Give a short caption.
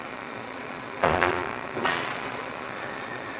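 Automated sheet-metal production machinery running with a steady hum. Five sharp metallic clanks come at irregular intervals.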